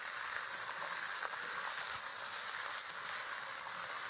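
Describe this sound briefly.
Raw potato sticks sizzling steadily in hot oil in a kadai as they are stirred with a metal ladle, with faint scrapes and ticks of the ladle against the pan.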